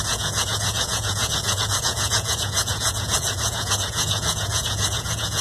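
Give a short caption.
Hand-drill friction fire: a wooden spindle spun back and forth between the palms grinds into a wooden fireboard with a rhythmic rubbing scratch.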